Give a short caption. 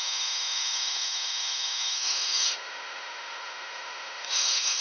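Mini lathe cutting an aluminium disc with a carbide tool: four long cutting passes, each a loud, high-pitched squeal that wavers in pitch, with quieter gaps between them. A steady faint motor whine runs underneath.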